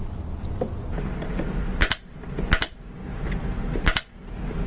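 Harbor Freight pneumatic brad nailer firing four times, about a second apart, each shot a sharp double crack as it drives a brad into wood.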